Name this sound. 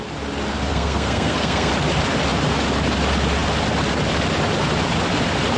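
waterfall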